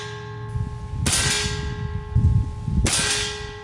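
Two shots from a Diana XR200 .22 PCP air rifle, about a second and a half apart. Each is a sharp crack followed by a metallic ring that fades over about a second.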